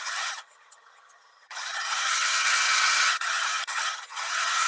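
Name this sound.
sewing machine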